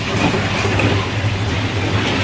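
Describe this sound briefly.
Haunted-house dark-ride car running along its track, with a steady low motor hum under constant clattering and rattling from the car and its wheels.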